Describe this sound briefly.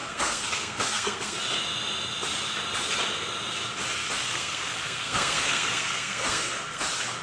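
Wooden spoon production machines with chain conveyors running: a steady mechanical hiss with a faint steady whine and frequent irregular clicks and clatter.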